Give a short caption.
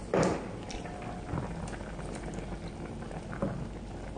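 Pot of vegetable soup bubbling at the boil, with a wooden spoon knocking on the pot.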